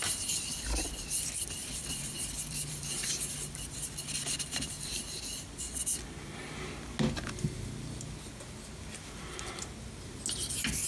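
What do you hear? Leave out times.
Straight razor being honed on a wet Shinden Suita Japanese natural whetstone with slurry: the steel blade slides back and forth over the stone in runs of hissing strokes with short pauses between them. A few sharp clicks come in among the strokes.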